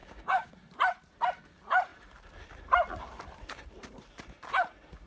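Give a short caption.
Seven-month-old Patterdale Terrier puppy baying a wild boar: sharp barks repeated in quick runs of several, with short pauses between runs.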